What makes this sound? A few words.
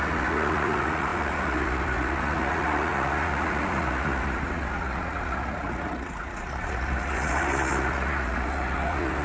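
tractor engine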